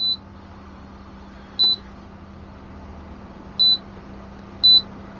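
Four short, high beeps from the Frezzer Pro 25L compressor cool box's touch control panel as its buttons are pressed to set the target temperature to 5 °C. Under them, the cooler's compressor hums faintly and steadily.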